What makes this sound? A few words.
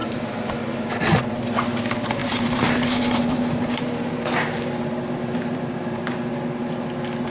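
trailer plug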